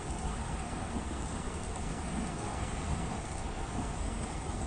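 Enshū Railway 2000-series electric train running along the line, heard from the driver's cab: a steady rumble of wheels on the rails.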